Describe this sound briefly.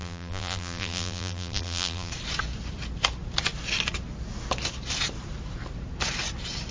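Paper craft pieces being sorted and handled: faint, scattered rustles, light taps and short scrapes of paper.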